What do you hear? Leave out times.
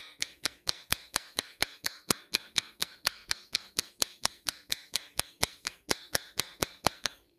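Indian head massage percussion: hands rapidly striking the scalp in sharp, even claps.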